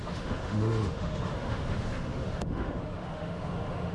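Small open cart rolling along a paved path: a steady low rumble with wind on the microphone, a voice briefly in the first second, and a single sharp click about two and a half seconds in.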